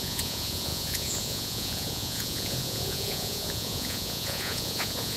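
A steady insect chorus holding one high hiss, with a few faint scattered clicks.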